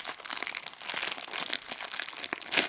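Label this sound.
plastic bag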